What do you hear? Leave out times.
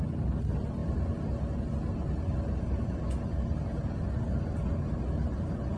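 ThyssenKrupp TE-GL traction service lift car travelling down its shaft: a steady low rumble of ride noise in the cabin.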